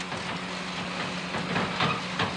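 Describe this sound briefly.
Diesel engines running steadily, a tipper truck's and a New Holland FR9060 forage harvester's.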